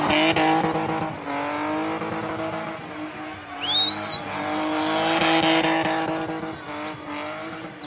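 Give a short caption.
BMW E30's engine revving hard, its pitch rising and falling again and again as the car is spun in circles, with tyres squealing and skidding under wheelspin.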